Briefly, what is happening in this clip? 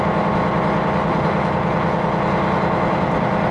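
Steady drone of a ship's diesel engine running at constant speed, a deep hum with several unchanging tones.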